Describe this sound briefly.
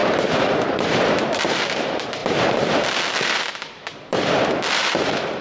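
Aerial fireworks bursting in quick succession.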